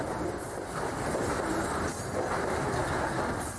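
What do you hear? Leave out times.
Freight train of railway tank cars rolling past close by: a loud, steady rumble and rattle of wheels on rail, with irregular clicks as wheelsets cross rail joints.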